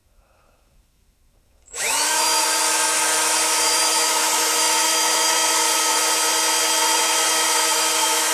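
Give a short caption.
Electric drill turning a 16-inch, 1/4-inch self-boring bit through the wood framing.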